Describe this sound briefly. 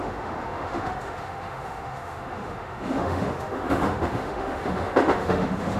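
Keikyu 1000 series (1890 subseries) electric train running along the line.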